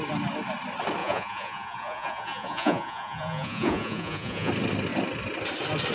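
Tow truck's engine running while its crane is rigged to lift a wrecked car, with a couple of sharp knocks.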